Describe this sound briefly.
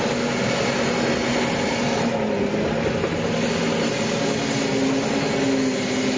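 Kato HD512 crawler excavator's diesel engine running steadily under working load, heard from the operator's seat as the boom and bucket dig and lift wet mud, its note shifting a little as the hydraulics are worked.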